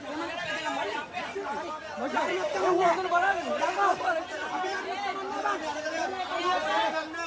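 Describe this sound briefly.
A crowd of people talking over one another, many voices at once.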